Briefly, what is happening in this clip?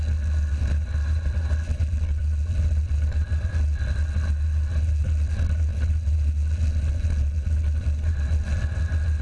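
A mountain bike rolling fast down a gravel forest track: a steady low rumble from the ride and wind on the bike-mounted camera, with the knobby tyres crunching and rattling over loose stones.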